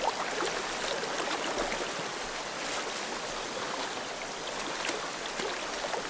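Shallow river water rushing steadily over rocks, with small splashes as stones of an eel weir are lifted out of the current by hand.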